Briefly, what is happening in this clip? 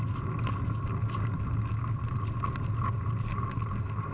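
Steady wind and tyre rumble picked up by a GoPro on a moving mountain bike, with scattered small clicks and rattles.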